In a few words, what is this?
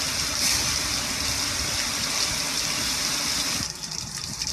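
water spray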